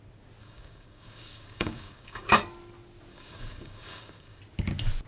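Metal tools being handled on a soldering bench: tweezers and a soldering iron clinking and knocking against the stand and mat. There are a few sharp clinks, the loudest just under two and a half seconds in with a brief ringing tone, then a quick cluster of knocks about four and a half seconds in.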